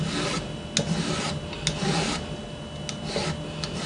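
Plastic hand-held julienne peeler scraping down a zucchini in repeated rasping strokes, its blade cutting thin strips, with small clicks between strokes.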